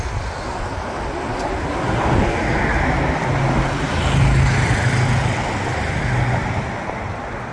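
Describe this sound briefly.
Street traffic: a car passes close by.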